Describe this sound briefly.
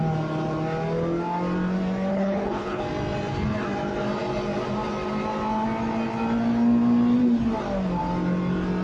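Citroën Saxo VTS 1600's four-cylinder engine heard from inside the cabin, driven hard at high revs.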